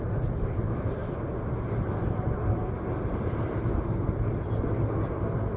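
Steady low outdoor rumble with a faint hum underneath, no single sound standing out.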